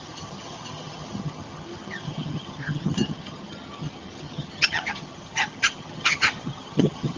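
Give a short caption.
Rainbow lorikeets splashing as they bathe in a shallow bowl of water, with wing-flapping bursts of splashing.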